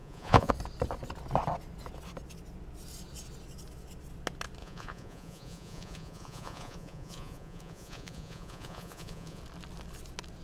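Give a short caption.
Hands crushing and crumbling reformed gym chalk, blocks of chalk powder pressed back together, in a tray of loose chalk: a soft crunching and scraping.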